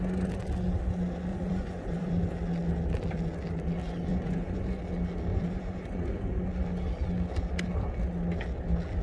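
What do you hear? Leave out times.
Riding noise of an e-bike on the move.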